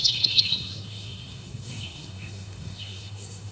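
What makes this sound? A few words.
bird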